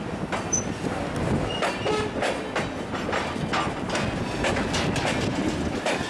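Freight cars, a covered hopper and a scrap-metal gondola, rolling through a rail yard: steel wheels clacking over rail joints and switch points, with repeated metallic clanks and a few brief wheel squeals.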